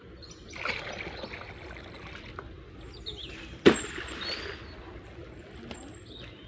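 Water trickling and dripping, then a cast net lands in the creek about three and a half seconds in with one sharp splash, the loudest sound. Birds chirp throughout.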